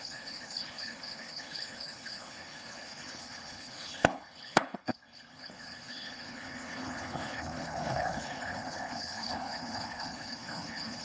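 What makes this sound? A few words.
cloth rubbing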